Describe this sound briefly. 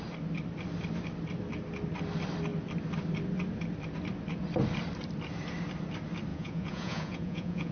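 A mechanical countdown timer ticking steadily and quickly, faint over a low room hum.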